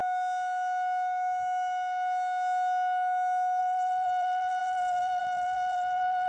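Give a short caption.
STH-10 outdoor warning siren sounding a steady single-tone alert, pitched high, which the uploader suspects comes from too much voltage.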